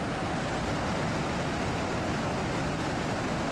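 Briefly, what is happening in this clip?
A large waterfall in full flood: a loud, steady rush of falling water that does not let up.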